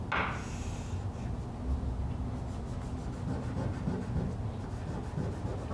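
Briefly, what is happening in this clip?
Chalk rubbing and scraping on a chalkboard while drawing, faint.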